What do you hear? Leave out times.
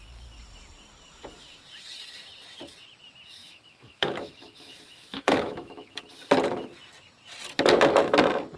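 Irregular chopping and knocking on wood: single strikes and short clusters of blows at uneven gaps.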